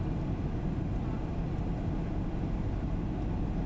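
Fiat Ducato camper van driving, heard from inside the cab: steady low diesel engine and road noise.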